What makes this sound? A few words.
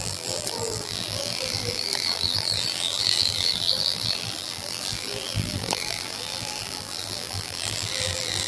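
birds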